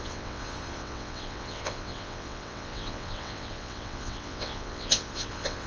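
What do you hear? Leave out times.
Outdoor background ambience: a steady low hum with faint, scattered bird chirps and a few sharp clicks.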